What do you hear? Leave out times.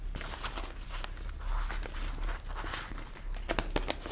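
Banknotes and a clear plastic zip-pouch cash envelope being handled, giving scattered crinkling and rustling with small clicks of the plastic as notes are pushed into the pouch.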